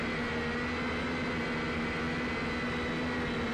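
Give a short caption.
Syma X5C quadcopter's brushed motors and propellers whining, heard loud through its own onboard camera microphone. The sound is steady.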